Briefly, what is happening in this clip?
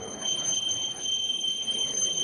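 Electromagnetic fields picked up by a hand-held copper-wire antenna and heard as audio: a loud steady high-pitched whine with a fainter tone an octave above it, over a crackling hiss with scattered clicks. A participant takes the source for a protection system.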